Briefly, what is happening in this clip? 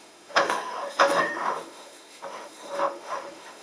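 Aluminium lathe faceplate being unscrewed by hand from the wood lathe's threaded spindle nose: a string of short metal scrapes and handling rubs.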